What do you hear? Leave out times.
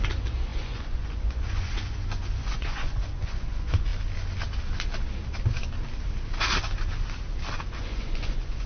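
Close handling noises of a sawtail surgeonfish being skinned: fingers rubbing, scraping and peeling the skin against a styrofoam board.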